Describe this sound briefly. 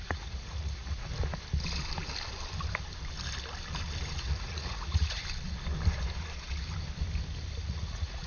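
Seawater splashing and lapping around a Prijon Seayak sea kayak as it moves, with scattered small clicks over a steady low rumble.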